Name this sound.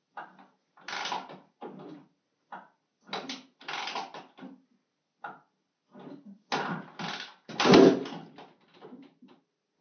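dirt bike kickstart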